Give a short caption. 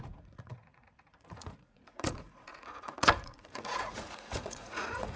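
Unpacking a boxed figure.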